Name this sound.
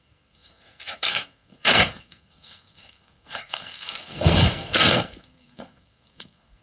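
scraping tool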